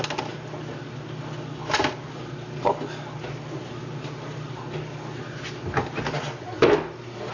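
Items being moved about in an open refrigerator: a few separate knocks and clatters, with a cluster of them near the end, over a low steady hum.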